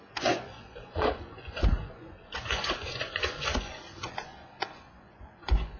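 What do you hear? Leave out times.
Hands opening a Topps Museum Collection baseball card box and its foil-wrapped packs: wrappers rustling and crinkling in several spells, with many small clicks and taps of cardboard and cards.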